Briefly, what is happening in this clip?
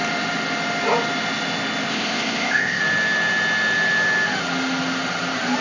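XYZ da Vinci 3D printer running a print.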